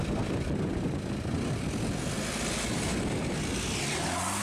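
Rally recce car, a road-going hatchback, pulling away close by: engine pulling steadily, its revs climbing about three and a half seconds in, with a falling rush of tyre and wind noise as it goes past.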